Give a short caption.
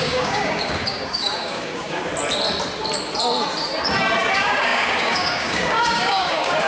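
Basketball being dribbled on a hardwood gym court amid players' and spectators' voices during a game.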